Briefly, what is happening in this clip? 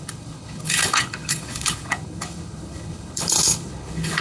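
Metal clicks and clinks of circlip pliers fitting a snap ring onto the metal blade-guard assembly of a handheld circular saw.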